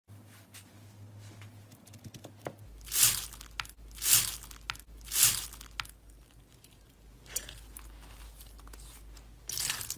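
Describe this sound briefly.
Slime being poked, pressed and squeezed by hand: a long run of sharp crackling pops and clicks.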